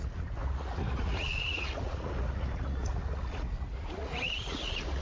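Wind buffeting the microphone over small waves lapping at the shore, with two brief high-pitched tones about a second and a half and four and a half seconds in.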